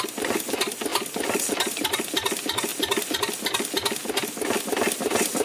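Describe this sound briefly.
Standard Gas Engine Co. two-cylinder 6 hp stationary gas engine of about 1905 running steadily, with a quick, even clatter of beats, fed by petrol trickled down its priming cup.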